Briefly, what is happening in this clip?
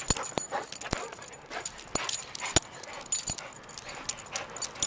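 A Vizsla's claws clicking and scuffing irregularly on concrete as it darts about, with the dog's panting.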